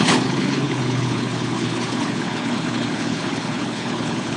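Heavy flatbed truck's engine idling steadily, with a short sharp clack just after the start.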